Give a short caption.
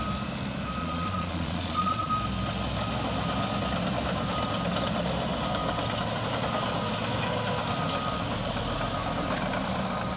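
Heavy construction machinery running, a steady diesel engine rumble.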